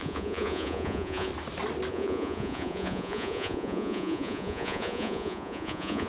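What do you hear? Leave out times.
Several magpie pigeons cooing continuously, their rising-and-falling coos overlapping one another, with scattered sharp clicks.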